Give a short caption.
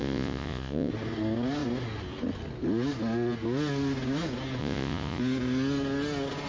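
Dirt bike engine heard from on board the bike, revving up and falling back over and over as the rider accelerates and shifts, with brief dips in loudness between pulls.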